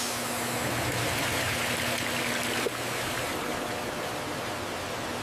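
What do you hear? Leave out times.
Processing machinery running with grapes tumbling onto a stainless conveyor.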